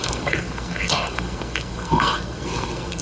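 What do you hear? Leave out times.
Close-miked chewing and wet mouth sounds of a person eating baked chicken, with many sharp smacks and clicks at irregular intervals.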